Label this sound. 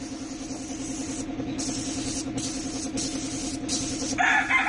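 spray gun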